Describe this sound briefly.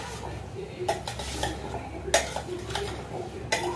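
Metal spoon stirring boiled chickpeas and spices in a steel pot, with irregular clinks and scrapes of the spoon against the pot's sides.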